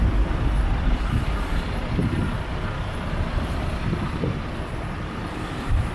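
Road traffic on a city street: cars and motor scooters passing close by, a steady low rumble, with a short thump about five and a half seconds in.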